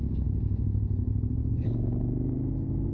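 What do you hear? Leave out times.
Large adventure motorcycle's engine running steadily, heard from the rider's seat.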